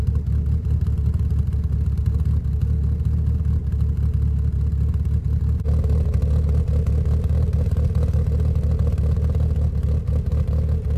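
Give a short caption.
1998 Mitsubishi Eclipse GST's turbocharged 4G63 four-cylinder engine, fitted with Kelford 272 camshafts, idling steadily after a cold start, heard close to its exhaust tip.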